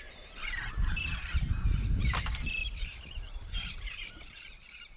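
A flock of seabirds calling overhead: many short, high chirps and squawks overlapping throughout, with a low rumble from about one to three seconds in and one sharp click just after two seconds.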